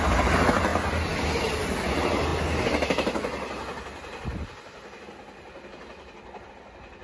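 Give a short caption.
Diesel multiple unit passing through at speed: engine and wheel noise swell quickly, with a rapid clatter of the wheels on the rails.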